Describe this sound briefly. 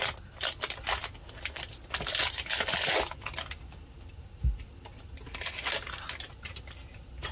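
Foil wrapper of a Pokémon TCG Brilliant Stars booster pack crinkling and tearing as it is opened, in several separate bursts of crackle.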